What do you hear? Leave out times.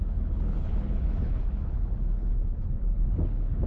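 Cabin noise of a vehicle driving on a dirt road: a steady low rumble of engine and tyres, with scattered rattles and knocks.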